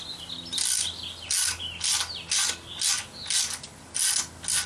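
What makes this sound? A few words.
ratchet wrench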